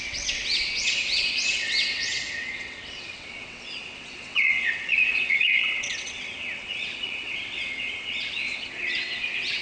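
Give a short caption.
Small birds chirping and singing in quick trills, in loud bursts with quieter stretches between.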